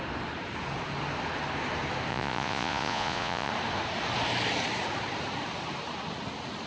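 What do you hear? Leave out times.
Street traffic on a wet road.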